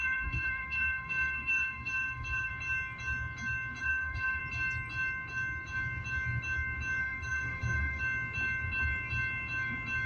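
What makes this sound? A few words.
crossing bell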